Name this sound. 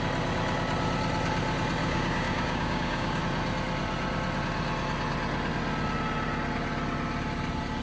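excavator engine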